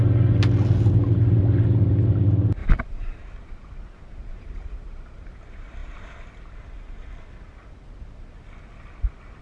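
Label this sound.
boat engine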